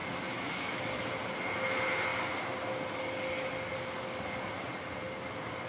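An Airbus A400M Atlas's four TP400 turboprop engines running at taxi power as it rolls down the runway: a steady propeller and engine drone with a high whine held on one pitch. It swells slightly about two seconds in.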